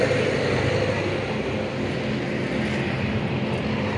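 Home-built go-kart's small engine running steadily at idle.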